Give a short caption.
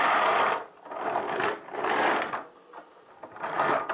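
Plastic building-block toy truck rolled back and forth across a wooden tabletop.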